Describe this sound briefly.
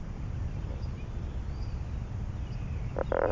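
Outdoor ambience: small birds chirping in short high bursts over a low steady rumble.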